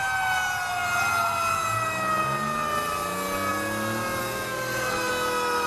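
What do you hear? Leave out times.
Fire truck sirens in a parade, winding down with a slowly falling wail, two pitches falling together.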